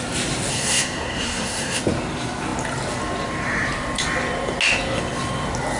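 Mouth sounds while chewing the last of a meal: a few sharp wet smacking clicks, the loudest about four and a half seconds in.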